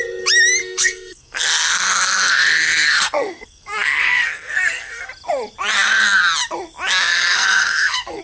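An infant crying from hunger in a series of long wails, each a second or two, with short pauses between them. About the first second holds rising whistle-like notes over a held tone, which stop just before the crying starts.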